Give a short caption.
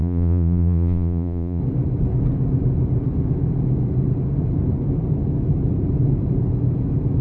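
Car driving.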